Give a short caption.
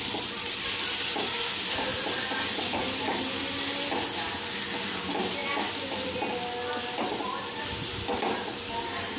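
Paneer bhurji sizzling steadily in a pan over a lowered gas flame while a wooden spatula stirs it, with irregular scrapes and knocks of the spatula against the pan.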